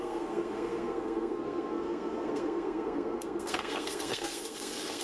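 Lift-TIG welding arc on steel starting a little over halfway through: a loud, steady crackling hiss over a steady hum that runs throughout.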